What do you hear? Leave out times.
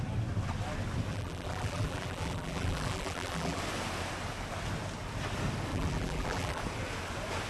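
Wind buffeting the microphone over the rush of water from a steamship underway.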